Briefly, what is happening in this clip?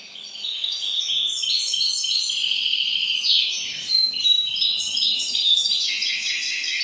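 Goldfinch × canary hybrid (mule) singing.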